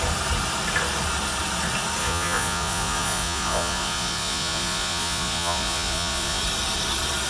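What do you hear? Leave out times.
Thin stream of water from a bathtub faucet running steadily into shallow water in the tub, a constant splashing hiss.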